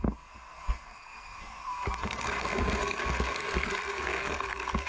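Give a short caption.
Heavy water spray showering down into a shallow pool and onto the camera.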